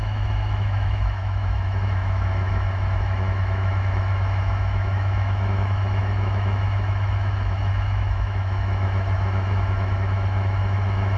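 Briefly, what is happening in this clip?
2008 Yamaha YZF-R1's inline-four engine running steadily at highway cruising speed, heard from the rider's position.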